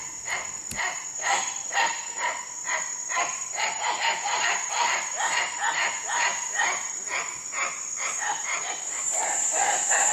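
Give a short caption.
Rainforest insect chorus.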